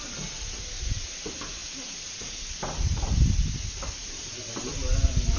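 A steady high hiss, with soft footsteps and thuds as two people climb a stairway, and faint voices near the end.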